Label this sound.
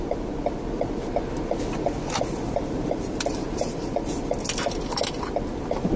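turn signal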